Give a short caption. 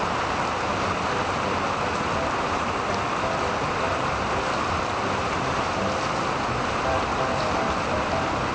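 Heavy rain falling steadily onto a concrete patio and nearby roofing, a constant hiss.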